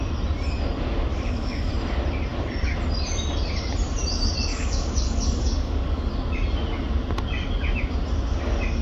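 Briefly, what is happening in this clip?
Many small birds singing and chirping together, a busy chorus of short, high calls, over a steady low background rumble.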